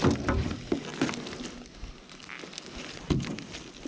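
A wet fishing net handled by gloved hands over a plastic tub: irregular rustles, knocks and thumps, the loudest a little over three seconds in.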